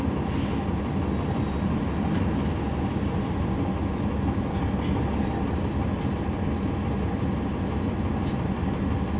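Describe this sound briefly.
Inside a NABI 40-SFW transit bus with a Cummins ISL9 diesel engine, running with a steady drone and rumble, with a few light clicks and rattles now and then.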